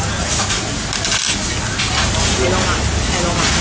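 Busy restaurant background: a steady low hum with faint chatter, and two sharp clinks a fraction of a second apart about a second in.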